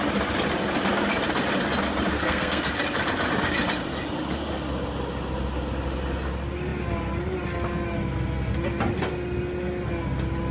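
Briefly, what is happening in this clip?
Excavator diesel engine running steadily while its screening bucket works.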